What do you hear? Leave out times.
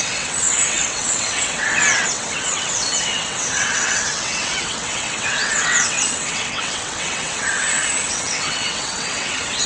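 Birds chirping over a steady background hiss.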